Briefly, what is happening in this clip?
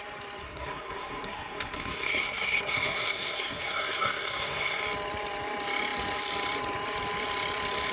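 Wood lathe motor running with a steady whine while a hand chisel scrapes and shaves the spinning wooden workpiece.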